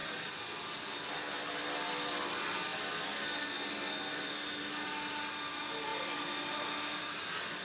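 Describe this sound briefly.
HK450 450-class electric RC helicopter hovering: a steady high-pitched whine from its motor and spinning rotor head that holds an even pitch throughout.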